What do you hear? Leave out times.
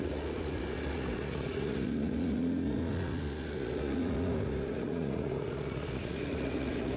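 An ATV's engine running under way. Its note climbs and drops several times as the rider speeds up and eases off, and holds steady in between.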